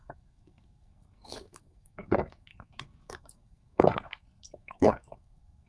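Close-miked gulps of iced cola being swallowed from a glass: a few small mouth clicks, then three loud swallows roughly a second apart in the second half.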